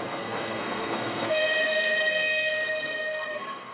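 Manx Electric Railway tram rolling on its rails, with a steady high-pitched wheel squeal for about two seconds in the middle as the wheels take a curve; the running noise fades near the end.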